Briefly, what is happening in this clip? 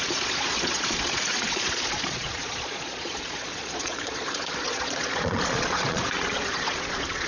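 Water and gravel slurry pouring and splashing down the sluice of a homemade bucket highbanker.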